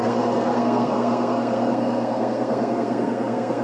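Diesel engine of an Epiroc PowerROC T35 drill rig idling steadily just after being started with the key, a smooth even whir that eases slightly in level as it settles.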